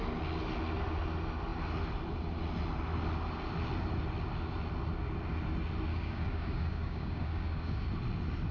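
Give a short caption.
Dornier 328 twin turboprop rolling out after touchdown.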